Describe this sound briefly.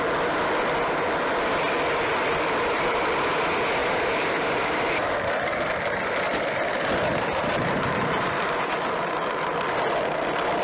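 Skateboard tricks: scattered sharp clacks and knocks of the board popping, hitting the rail and landing.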